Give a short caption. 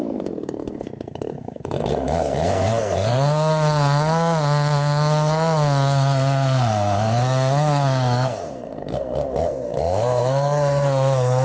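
Two-stroke chainsaw cutting into the base of a sengon (Falcataria moluccana) trunk in three bouts. Its engine note wavers as the chain bites under load and drops back to lighter running between cuts.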